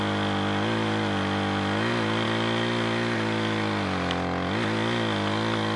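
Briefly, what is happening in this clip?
Remington 46cc two-stroke chainsaw running at high speed as it cuts into a tree trunk.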